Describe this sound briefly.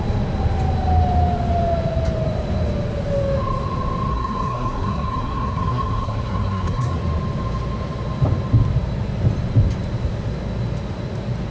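BART train slowing.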